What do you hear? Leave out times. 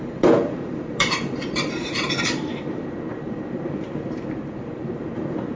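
Sharp metal clinks and knocks of a bowl and utensils against an enamel pot as sea bass fillet goes into boiling rice soup, with a steady low bubbling of the boil underneath.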